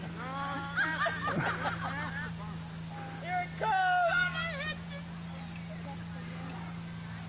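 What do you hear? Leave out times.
Distant, unintelligible voices of people calling out across an open field in several short spells, over a steady low hum.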